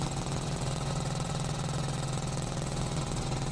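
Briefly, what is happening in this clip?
Onan CCK two-cylinder gas engine of a 1973 Miller 225-amp welder running on only one cylinder, with a rough, knocking beat.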